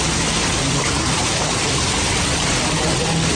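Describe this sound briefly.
Water running down a stone water-feature wall into a shallow pool: a steady splashing rush of falling water.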